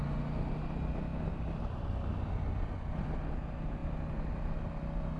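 Husqvarna Norden 901's 889 cc parallel-twin engine running at a steady cruise, its note held at one pitch.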